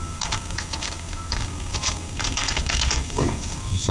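Computer keyboard being typed on: irregular keystrokes, with a quick run of keys a little past two seconds in.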